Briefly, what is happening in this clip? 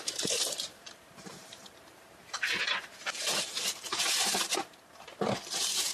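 Plastic and paper packaging rustling and crinkling in repeated bursts as items are unpacked by hand, broken by several light knocks of small cardboard medicine boxes being set down and stacked on a table.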